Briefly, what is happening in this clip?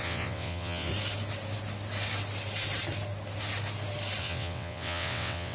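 Plastic-gloved hands handling and arranging fried meat patties in a ceramic baking dish: irregular soft rustles and light taps, over a steady low hum.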